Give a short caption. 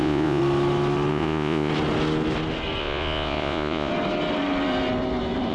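Quad bike engine under way, its pitch slowly rising.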